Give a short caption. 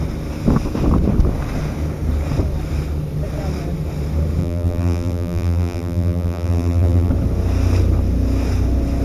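Wind buffeting the microphone over the rush and splash of water as a boat runs fast through choppy sea.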